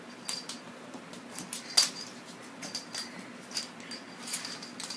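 A small metal object clicking and clinking on a hardwood floor as a kitten bats it around: a run of irregular sharp clinks with a brief metallic ring, the loudest about two seconds in, over a low steady hum.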